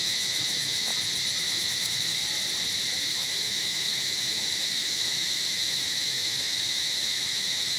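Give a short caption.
A steady, high-pitched chorus of forest insects droning without a break.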